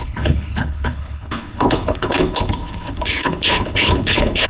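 Socket ratchet clicking in quick strokes, starting about two seconds in, as nuts are run down onto the studs that hold a coil pack. Before that there are a few light knocks of the plastic coil pack being set onto the studs.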